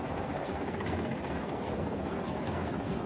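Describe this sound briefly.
Mil Mi-17 helicopter flying low overhead: loud, steady noise of its five-blade main rotor and twin turboshaft engines, with a faint regular beat running through it.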